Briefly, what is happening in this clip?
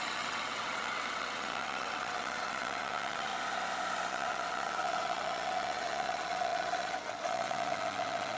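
Zetor 6911 tractor's diesel engine running steadily while it pulls a loaded manure trailer through mud.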